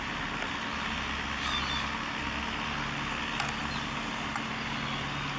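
JCB backhoe loader's diesel engine running steadily under work, with a couple of faint clicks about two thirds of the way in.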